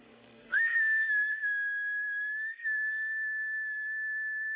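A person whistling one long, steady high note, starting about a second in, with a short break for breath near the middle.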